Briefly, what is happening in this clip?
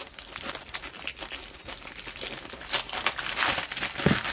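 Plastic packaging being handled: a few clicks and rustles.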